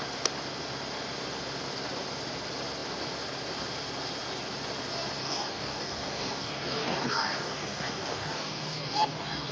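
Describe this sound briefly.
Engine of the vehicle towing the ride running steadily at a low, even pitch, heard from inside the towed cabin as it rolls along, with brief voices now and then.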